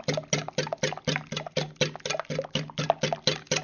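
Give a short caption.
Wire whisk beating a cream mixture in a glass bowl.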